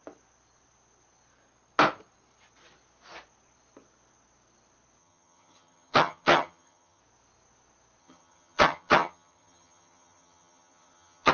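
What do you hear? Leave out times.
Wooden mallet striking a carving chisel into Alaskan yellow cedar, making stop cuts along the margins of a carved pattern.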